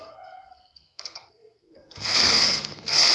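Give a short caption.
Domestic flatbed knitting machine: the carriage rattles across the needle bed in three quick runs of about four passes each, knitting four rows at a time. Between the runs come lighter clicks of the needles being worked by hand for a one-needle decrease on each side.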